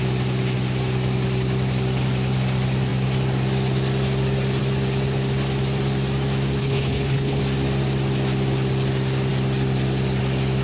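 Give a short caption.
Tractor-mounted grain thresher running steadily under power from the tractor's diesel engine while threshed seed pours out of its chute.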